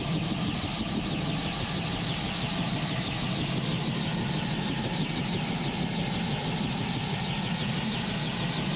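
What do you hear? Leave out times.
Bell 206L-4 LongRanger helicopter running on the ground with its turboshaft engine at idle and main rotor turning, a steady loud drone with a fast, even chop.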